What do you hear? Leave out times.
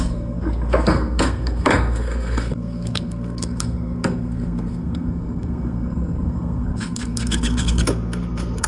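Irregular clicks, taps and light metallic rattles of bicycle parts being handled and fitted by hand, such as a hydraulic disc brake caliper and a rear derailleur.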